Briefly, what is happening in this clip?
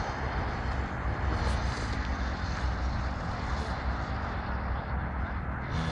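Small engines of a kids' mini dirt bike and quad running, with heavy wind rumble on the microphone.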